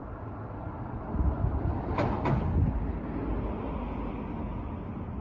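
Steady low outdoor rumble, like distant traffic, with two sharp clicks in quick succession a little over two seconds in.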